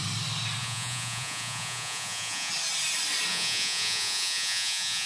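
Handheld electric power tool working on the steel of a plant rack: a steady, high hissing noise.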